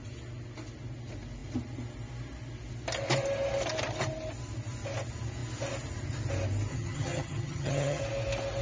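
Epson L5190 inkjet printer starting to print its network connection report: about three seconds in, its motors start a whine that comes as a run of short passes, with a longer one near the end.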